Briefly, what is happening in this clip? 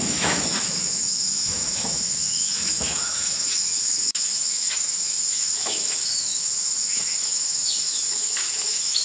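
Steady high-pitched insect chorus.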